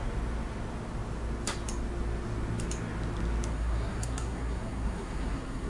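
Scattered sharp clicks of a computer mouse and keyboard, a dozen or so, several in quick pairs, over a faint steady low hum.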